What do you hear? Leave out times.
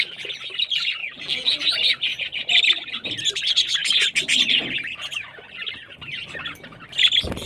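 A group of budgerigars chattering: a continuous warble of many quick chirps and squawks.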